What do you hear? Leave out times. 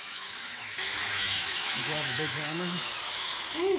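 Angle grinder cutting the cast mounting ear off the top of a transfer case housing.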